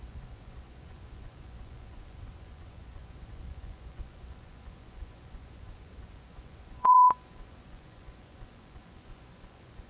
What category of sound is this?
Soundscapes > Nature